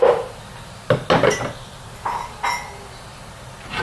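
Metal baking trays clanking and scraping as they are handled: a string of sharp knocks, some with a brief metallic ring.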